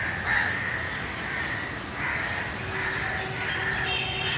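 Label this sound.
crow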